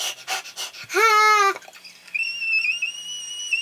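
A person's breathy, wheezing vocal sounds, then a short high wavering squeal, followed by a thin, steady, high whistle-like tone.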